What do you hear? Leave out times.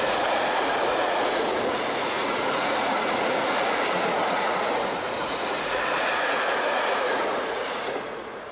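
A container freight train hauled by an NMBS class 28 electric locomotive passes through at speed.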